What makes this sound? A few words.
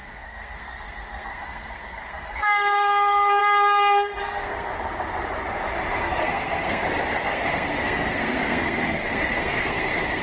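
train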